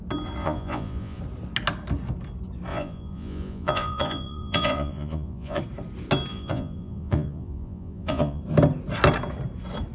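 Hand tools clanking and clinking against metal car parts: irregular sharp knocks, several with a brief metallic ring, and some scraping in between.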